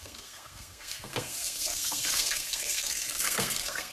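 Panko-breaded shrimp deep-frying in oil at about 350 °F: a steady sizzle and bubbling that grows louder about a second in, with a couple of light knocks.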